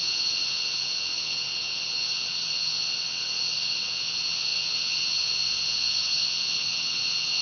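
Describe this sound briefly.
F-15 Eagle jet engines at start-up: a loud, steady high-pitched whine.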